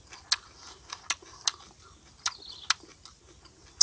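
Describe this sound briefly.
Close-up mouth sounds of a person eating grilled fish.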